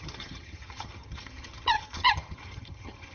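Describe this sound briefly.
A dachshund chewing a plush squeaky dog toy, setting off its squeaker in short squeaks, each dipping slightly in pitch.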